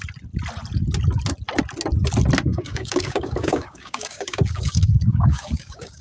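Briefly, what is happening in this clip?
Sea water sloshing and splashing against the hull of a small outrigger boat, in irregular surges.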